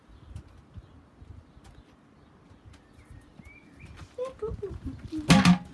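Mostly quiet, with scattered faint ticks and a short faint rising chirp about three seconds in, then a sharp double knock near the end, the loudest sound here.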